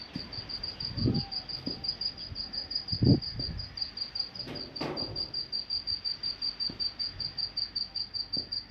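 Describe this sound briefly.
A cricket chirping steadily.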